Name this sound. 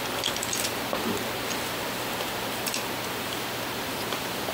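toy top part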